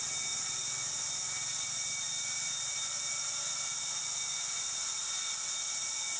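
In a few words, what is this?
train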